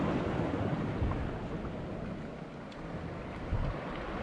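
Wind rumbling on the microphone over the wash of sea waves.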